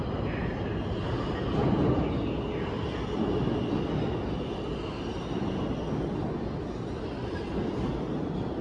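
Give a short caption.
New York City subway E train approaching through the tunnel and running into the station, with a steady rumble.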